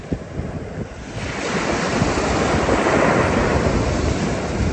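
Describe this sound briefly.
Ocean surf: a small wave breaking and its foam washing up the sand-and-pebble beach.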